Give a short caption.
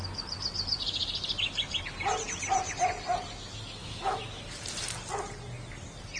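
Outdoor birdsong: rapid trills of high chirps, repeated several times.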